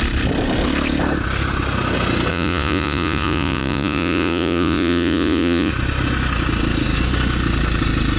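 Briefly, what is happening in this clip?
KTM 350 SX-F motocross bike's single-cylinder four-stroke engine under way on a dirt track. Its pitch drops off and climbs back up several times as the throttle is rolled off and opened again through the corners and on the straight.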